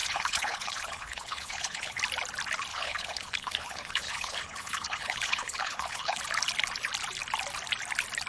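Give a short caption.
Running water trickling and splashing steadily, like a small stream.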